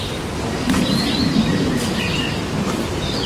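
Wild birds chirping, short high calls repeating over a steady outdoor hiss, with a faint low wavering sound in the middle.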